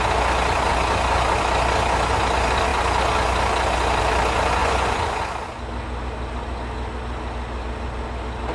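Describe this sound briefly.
Diesel railcars idling at a station platform, with a steady low engine drone.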